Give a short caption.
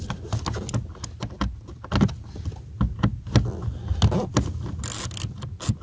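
Ratchet wrench with a 5.5 mm socket and short extension clicking faintly as it backs out a blower motor mounting screw.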